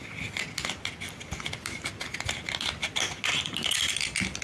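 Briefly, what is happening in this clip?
Adjustable caseback wrench scraping and clicking on a watch's screw-down steel caseback as it is worked loose.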